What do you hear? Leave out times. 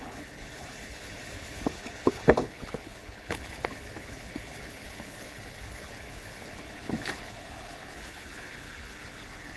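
A squeezed two-liter plastic bottle sprinkling liquid feed onto seedling trays: scattered sharp crackles and knocks from the plastic.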